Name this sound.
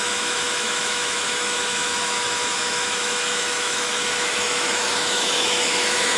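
air blower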